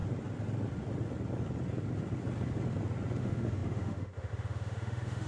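A motorcycle engine running steadily at low speed. A little over three and a half seconds in there is a brief dip at an edit, after which the engine note carries on with an even, throbbing pulse.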